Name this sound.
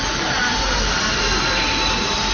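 hiss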